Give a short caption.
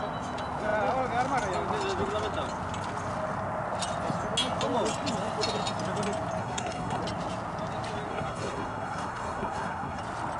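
Men's voices talking over outdoor background noise, with a few sharp metallic clinks as the metal tube poles of a portable soccer goal are handled and fitted together.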